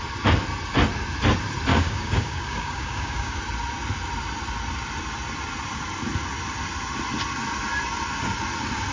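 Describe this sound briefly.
GWR small prairie 2-6-2 tank engine 5526 working a goods train, its exhaust chuffing in sharp beats. A few spaced beats come first.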